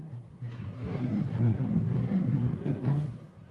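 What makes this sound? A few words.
rummaging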